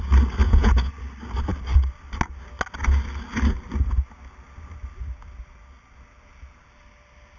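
Skis scraping and skidding over hard-packed snow, with wind buffeting the camera's microphone, for about four seconds as the skier slows to a stop; after that a much quieter steady rushing noise.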